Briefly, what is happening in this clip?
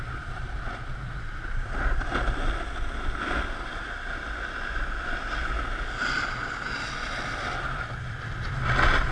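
Snowboard sliding over packed snow, with wind rumbling on the microphone.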